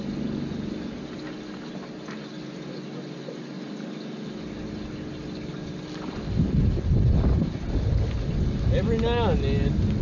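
A steady low hum, then from about six and a half seconds in, loud gusts of wind buffeting the microphone, with a short pitched call near the end.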